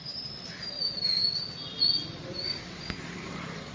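A high, wavering squeal over a steady low rumble of street traffic, with one sharp click about three seconds in.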